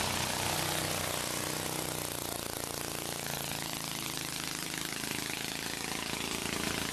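Small wooden river boat's engine running steadily under way, a loud, even, rapid chugging.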